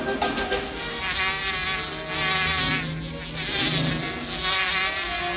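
A bee buzzing in flight, its pitch wavering up and down and its loudness swelling and fading as it circles close.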